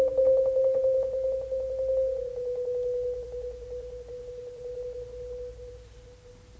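Concert marimba played with yarn mallets: a fast tremolo roll on a single middle-register note that fades slowly away over about seven seconds. A lower rolled note comes in at the very end.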